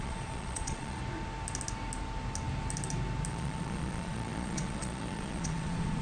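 Computer mouse clicking: about a dozen light, sharp clicks scattered irregularly, some in quick clusters, as a chart pattern is drawn on screen. A faint steady whine runs underneath.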